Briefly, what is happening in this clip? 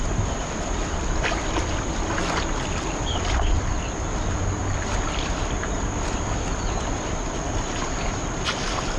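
Water sloshing around a man wading in a shallow, muddy river while he works a cast net.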